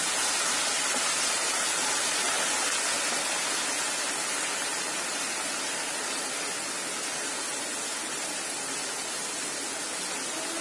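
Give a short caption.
Grated potato shreds deep-frying in hot oil: a dense, steady sizzle that eases off slightly as it goes on.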